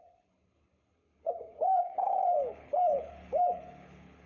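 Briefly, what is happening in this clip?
Local Javanese spotted dove (derkuku) cooing.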